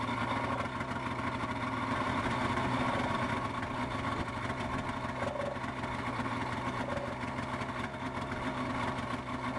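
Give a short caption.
Ultralight aircraft engine running steadily close by.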